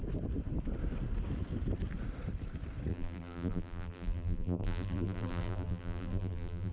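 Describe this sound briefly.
Wind rushing over the helmet microphone of a mountain bike descending a dirt trail, with the tyres rolling on dirt and rocks and the bike rattling and knocking over bumps throughout.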